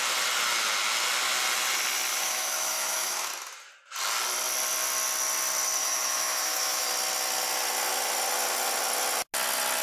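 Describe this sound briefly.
Electric hammer drill drilling into concrete in three long runs.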